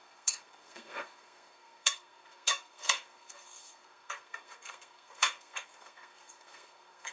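Metal target legs being slid into and knocked against their metal Y brackets during assembly: a series of sharp, irregular metallic clanks and clinks with handling noise between them.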